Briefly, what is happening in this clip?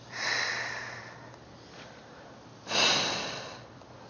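A woman breathing hard from exertion.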